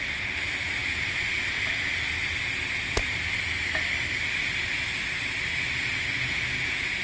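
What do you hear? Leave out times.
TIG welding arc on carbon steel pipe, running steadily at 130 amps during the hot pass: an even hiss.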